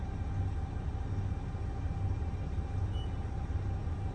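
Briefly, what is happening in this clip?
Mercedes-Benz O405NH bus running with a steady low rumble and a steady whine from its Voith automatic transmission.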